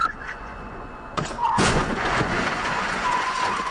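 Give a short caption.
Cab noise of a moving Ford pickup.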